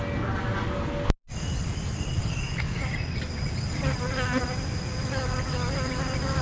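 Steady high-pitched insect buzzing, broken by a brief cut-out about one and a half seconds in, with faint rows of short repeated chirps between about four and six seconds in.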